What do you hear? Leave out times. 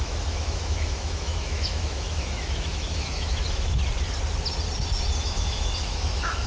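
Countryside outdoor ambience: a steady low rumble under scattered short bird chirps and calls.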